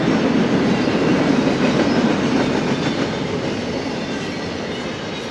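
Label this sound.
freight train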